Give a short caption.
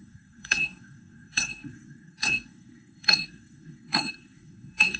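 Smartphone metronome app ticking steadily at 70 beats per minute, a short pitched click each beat.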